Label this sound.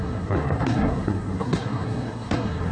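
fireworks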